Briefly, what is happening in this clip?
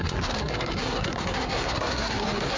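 Loud, steady wind rush buffeting the microphone of a camera on a moving motorcycle, with the bike's engine and road noise mixed in underneath.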